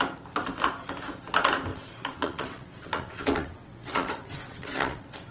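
Hard plastic clicking and knocking, irregular and light, as a yellow plastic screw-knob is turned into the plastic frame of a toy slide's basketball hoop stand.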